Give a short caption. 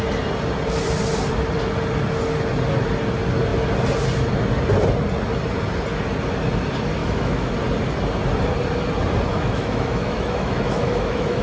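Toronto TTC T-1 subway train running between stations, heard from inside the car.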